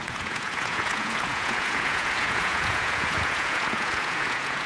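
Audience applauding, building up over the first second and easing off slightly near the end.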